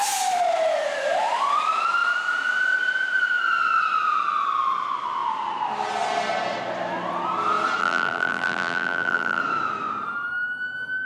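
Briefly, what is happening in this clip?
Fire engine sirens. First a siren wails slowly up and down.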